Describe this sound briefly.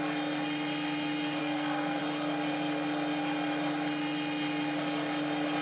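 Belt grinder running steadily, its motor and belt giving a constant whine and hum while a small steel part is held against the abrasive belt.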